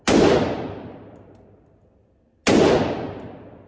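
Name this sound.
rifle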